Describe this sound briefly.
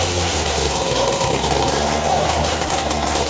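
Large two-stroke chainsaw ripping lengthwise through a timber beam to mill a plank. It runs at high revs, and its pitch drops briefly several times as it bogs under load.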